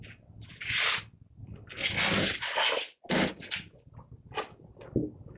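A sheet of watercolour paper being picked up and moved over matboard by hand: a few soft rustling swishes, then a sharp tap about three seconds in, followed by several lighter ticks.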